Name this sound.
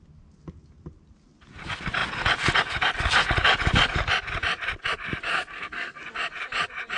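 dog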